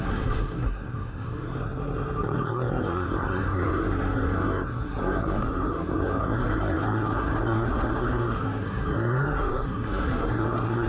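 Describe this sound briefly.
Honda CRF110 pit bike's small single-cylinder four-stroke engine at race pace, revving up and dropping back again and again as the throttle is opened and closed and the gears change. Some clatter and scraping underneath.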